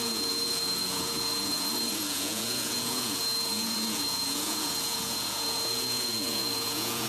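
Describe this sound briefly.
Bagless upright vacuum cleaner running steadily as it is pushed back and forth over carpet, with a thin, steady high whine above the motor's drone.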